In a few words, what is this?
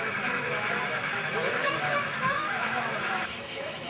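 model train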